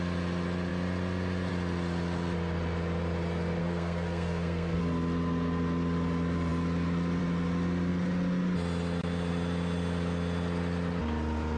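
Ventrac 4500Z articulating tractor's Kubota gas engine running steadily under load while its Tough Cut deck mows tall grass and brush. The sound fades in at the start, and the engine note shifts abruptly in pitch a few times.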